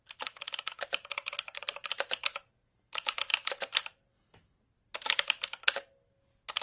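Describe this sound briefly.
Mechanical keyboard typing: fast runs of key clicks in bursts separated by short pauses.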